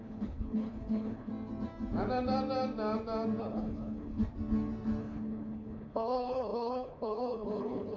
Prague, Czech Republic - the gipsy on stairs to heaven
older man playing on guitar and sing
Praha, Czech Republic, 1 June 2015